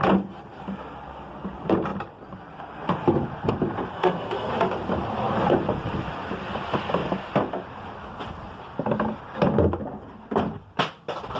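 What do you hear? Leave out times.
Irregular knocks, clicks and scraping as a minivan's wiper cowl assembly is worked loose and pulled out of the engine bay, with rustling handling in between.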